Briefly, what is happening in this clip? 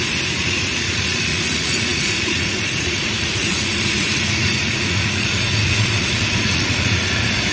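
Freight train of covered hopper cars rolling past at close range: a steady rumble of steel wheels on the rails with a high squeal from the wheels.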